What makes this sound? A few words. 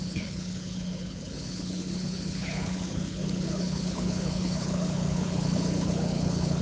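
vehicle engine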